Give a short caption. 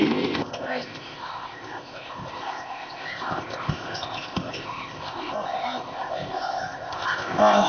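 Basketball dribbled on a hardwood court during a live game.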